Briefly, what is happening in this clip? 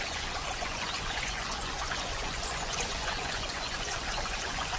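Steady sound of flowing water, a trickling stream running without a break.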